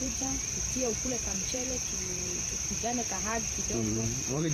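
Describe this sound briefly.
Crickets chirping, a steady high-pitched trill that runs without a break under intermittent low talk.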